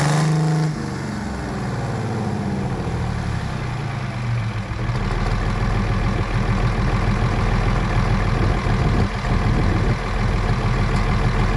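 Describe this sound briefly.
Transplanted Cummins V6 diesel in an International Harvester tractor running just after a crash (push) start.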